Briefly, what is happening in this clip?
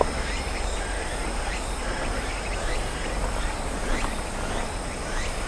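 Crickets and other grass insects chirping steadily: a continuous high trill with a regular pulsing chirp over it.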